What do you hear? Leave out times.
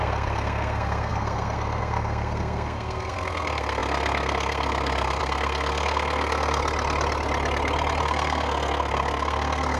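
1927 Model T Ford's four-cylinder flathead engine running steadily as the homemade tractor pulls a walking plow.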